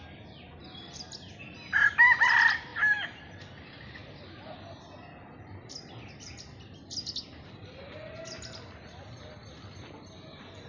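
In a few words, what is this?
rooster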